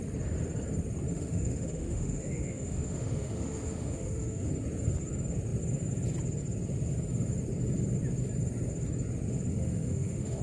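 Steady, high-pitched insect chirring with a fine rapid pulse, over a constant low rumbling background noise.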